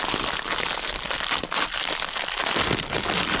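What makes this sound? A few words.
food packet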